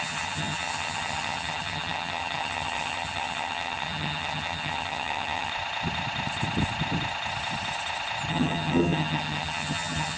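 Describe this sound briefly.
Radio-controlled model construction vehicle's engine sound, a steady idle that holds one pitch throughout.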